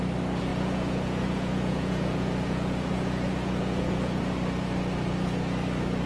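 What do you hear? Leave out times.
Steady open-air stadium background noise with a constant low hum while the marching band holds still before its show.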